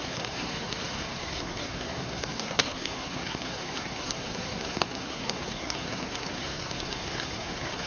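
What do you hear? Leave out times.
Steady rain falling against a window.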